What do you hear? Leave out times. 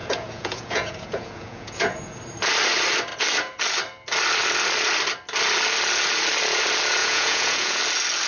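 Ryobi half-inch cordless impact wrench hammering on exhaust flange bolts seized by heat cycles, after some clicks and knocks of metal handling.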